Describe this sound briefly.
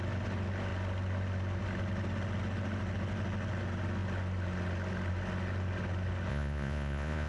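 Car engine idling steadily, with a couple of short blips of revs.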